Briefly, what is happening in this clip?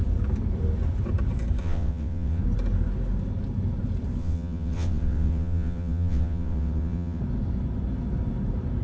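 Car driving along a road, heard from inside the cabin: a steady low rumble of engine and tyre noise, with a few light clicks and rattles.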